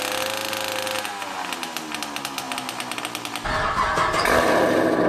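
Small two-stroke bicycle kit engine running, easing off after about a second into a quieter, pulsing idle. About three and a half seconds in, a louder, deeper car exhaust sound cuts in.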